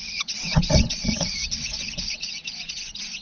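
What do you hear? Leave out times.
Nestlings begging in the nest.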